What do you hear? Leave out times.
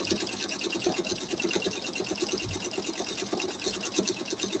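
Pfaff computerized sewing machine stitching fast in free-motion quilting, the needle going up and down in a quick, even rhythm.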